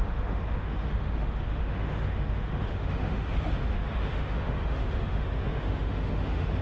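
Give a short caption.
A train rolling along: the unpowered SP 9010 diesel-hydraulic locomotive being pushed by an EMD SD9 diesel-electric, with steady wheel-and-rail rumble.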